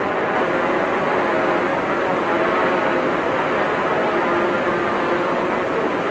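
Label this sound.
drone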